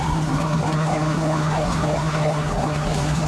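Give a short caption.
Fire engine siren heard from inside the truck's cab, over the steady hum of its engine.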